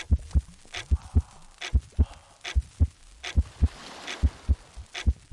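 Heartbeat sound: deep double thuds, lub-dub, repeating steadily about every 0.8 seconds.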